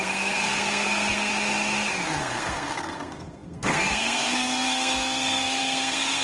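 Countertop jug blender motor churning a thick smoothie: it spins up and runs at low speed for about two seconds, then winds down. About three and a half seconds in it is switched on again at a higher speed, runs steadily and winds down near the end.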